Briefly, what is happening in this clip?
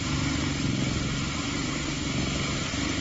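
Norwegian Forest Cat purring softly, a low rumble that swells and fades with each breath.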